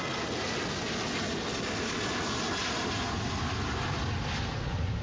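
Boeing 737-800's CFM56-7B jet engines at takeoff thrust: a loud, steady roar as the airliner rolls and lifts off, the low rumble growing stronger near the end.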